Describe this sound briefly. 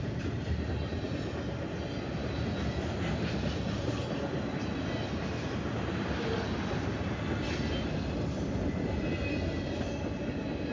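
Union Pacific manifest freight train's cars (tank cars and covered hoppers) rolling past: a steady, loud rumble of steel wheels on rail, with repeated clicks over the rail joints and a faint high wheel squeal.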